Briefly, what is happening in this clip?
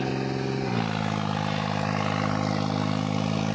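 New Holland 3630 tractor's diesel engine running hard at high revs under load in a tractor tug-of-war.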